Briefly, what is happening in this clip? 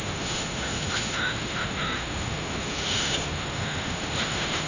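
Steady high-pitched insect chorus.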